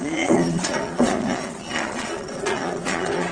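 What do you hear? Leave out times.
Knocks and scuffs of people moving about inside an empty Lancashire boiler, with a steady low hum and some murmured voice sounds.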